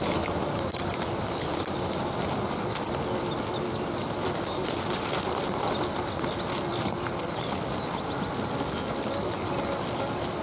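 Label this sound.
rustling leaves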